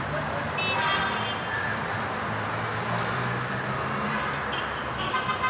LA BAIGNOIRE DES AGITÉS/Klaxon meeting - LA BAIGNOIRE DES AGITÉS/Klaxon meeting Bab Al Faraj Aleppo, Syrie
Aleppo, Syria